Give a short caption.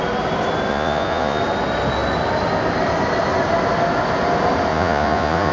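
Class 66 diesel freight locomotive, its EMD two-stroke V12 engine running, passing slowly at close range and drawing a train of empty container flat wagons. The wagon wheels squeal in long wavering tones over the steady rolling rumble.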